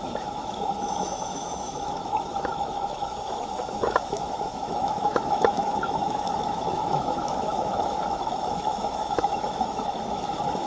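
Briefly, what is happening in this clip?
Underwater rush of a strong current past the camera housing, a steady wash of water noise with small clicks. A scuba regulator hisses faintly a few times as the diver breathes, with some gurgling.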